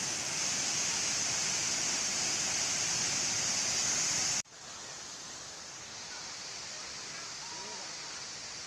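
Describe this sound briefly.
Hogenakkal Falls on the Kaveri river: heavy white water pouring over rock ledges, a loud, steady rush.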